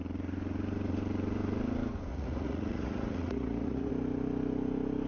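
Kawasaki KLE 500 parallel-twin motorcycle engine running under steady throttle on a muddy trail, with a brief dip in the engine note about two seconds in before it pulls on again at a steady pitch.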